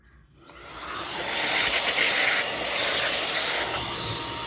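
Electric air duster blowing dust off a podcast mixing console: a steady rush of air that builds up under a second in and lasts a few seconds. Near the end it fades as the motor spins down with a falling whine.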